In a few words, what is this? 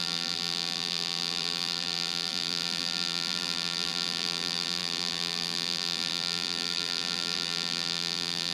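table saw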